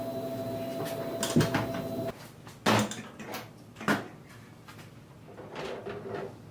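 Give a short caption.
Wire rack clattering against a sheet-metal cabinet as it is slid in.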